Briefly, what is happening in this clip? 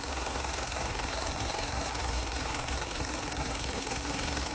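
Hino Dutro 136 HDX's four-cylinder common-rail turbo-diesel idling steadily, heard close up in the open engine bay, with a steady hum under the usual diesel clatter. Its running sound is soft and smooth, which the owner puts down to smoother combustion in the Euro 4 common-rail engine.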